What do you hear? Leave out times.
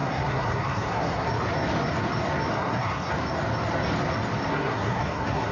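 Ore ball mill running, grinding screened ore with water.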